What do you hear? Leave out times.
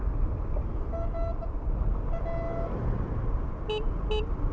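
Wind rushing over the microphone and a motorcycle running at riding speed, a steady low rumble throughout.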